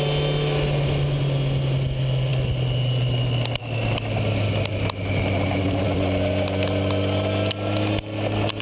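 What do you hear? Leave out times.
Onboard race motorcycle engine slowing down.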